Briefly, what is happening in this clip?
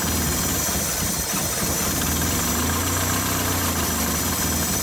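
Toyota 4A-C carburetted four-cylinder engine idling with its automatic choke removed.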